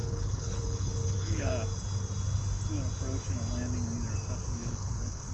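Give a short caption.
Crickets chirring in a steady high-pitched drone over a low steady hum, with faint distant voices now and then.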